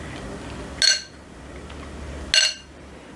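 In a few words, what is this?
glass bowl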